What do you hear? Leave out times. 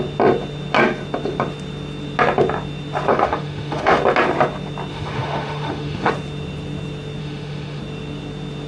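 Sanrenmu SRM 711 stainless-steel folding knife being worked by hand.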